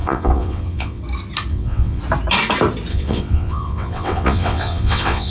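Scattered light clinks and knocks of tableware at a meal: chopsticks, ceramic bowls and glasses set against a metal tray, over a low steady hum.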